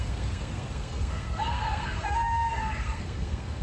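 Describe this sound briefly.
A rooster crowing.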